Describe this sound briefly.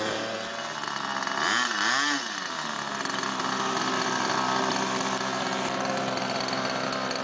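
Small combustion engine of an RC model tow plane running.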